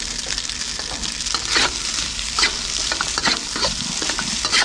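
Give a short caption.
Rice frying and sizzling in a wok while a spatula scrapes and clacks against the pan in quick, irregular strokes.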